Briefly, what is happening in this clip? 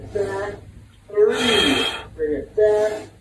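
A man's heavy breathing while straining through one-arm dumbbell kickbacks.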